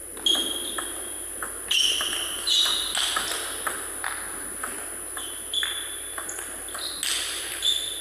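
Table tennis rally: the ball clicks sharply off the bats and the table in about a dozen quick, irregular hits, each with a short ringing ping.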